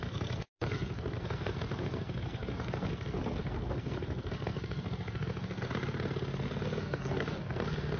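Strong hurricane wind buffeting a phone's microphone: a loud, steady, low rumble that cuts out for an instant about half a second in.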